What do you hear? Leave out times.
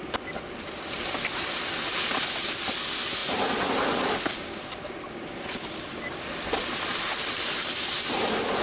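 Large aluminium pot of water at a rolling boil on a gas hob: a loud steady hissing and bubbling that swells and eases several times.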